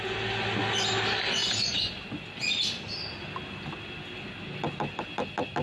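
Plastic spoon stirring insecticide powder into water in a plastic tub, giving a soft swishing and scraping hiss for the first two seconds. Near the end comes a quick run of about six light taps in a second.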